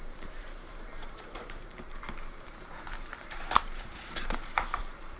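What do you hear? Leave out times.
A stack of trading cards and a cardboard hobby box being handled on a wooden table.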